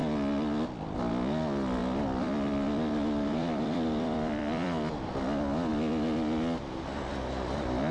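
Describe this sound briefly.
Honda CRF250R four-stroke single-cylinder dirt bike engine under way, revs rising and falling with the throttle, with a few brief drops in power along the way.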